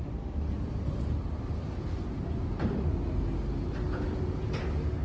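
Tour bus on a Hino RK280 chassis driving slowly onto a ferry's car deck: a steady low engine rumble, with a few sharp knocks about two and a half and four and a half seconds in.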